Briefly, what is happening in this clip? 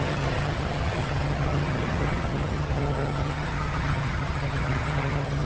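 Steady low rumble of road traffic.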